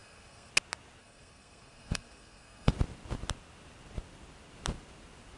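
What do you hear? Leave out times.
Irregular dry clicks and crackles of the grass and sticks of the nest as downy bald eagle eaglets shift in their sleep, over a faint steady hiss.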